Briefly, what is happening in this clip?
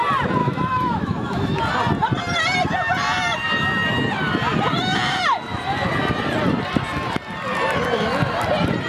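Track-meet spectators yelling and cheering on relay runners, several voices overlapping throughout.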